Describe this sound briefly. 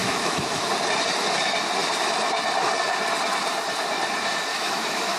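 Passenger coaches of an express train passing at speed: a steady rush and rumble of wheels on rail with clattering over the rail joints and a few sharp clicks.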